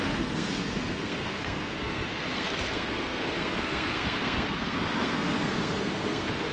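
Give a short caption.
Sea surf breaking on a shingle beach, a steady rushing hiss, with wind blowing across the microphone.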